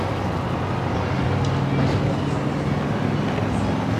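A motor vehicle's engine running on the street, a steady low hum over general street noise.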